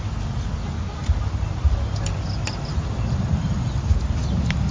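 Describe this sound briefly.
Outdoor ambience: a steady low rumble of wind on the microphone.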